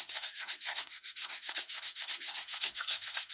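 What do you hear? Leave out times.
Balsa wood being sanded by hand with sandpaper.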